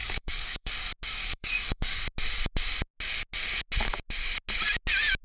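Splash-pad water jets spraying and splashing down, a steady hiss of falling water, with a sharper splash about two-thirds of the way in and a child's high squealing near the end. The recording cuts in and out a few times a second.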